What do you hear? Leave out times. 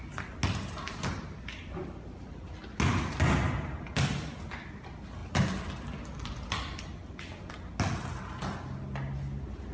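A futsal ball being kicked and bouncing on a hard tiled floor in a large echoing hall.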